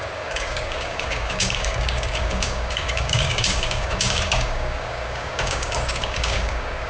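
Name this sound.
keyboard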